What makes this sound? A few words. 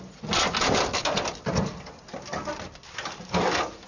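car body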